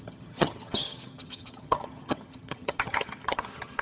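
Tennis rally on a hard court: a ball struck by a racket with a sharp pop, the loudest hit about half a second in, then a run of quick footsteps with a shoe squeak.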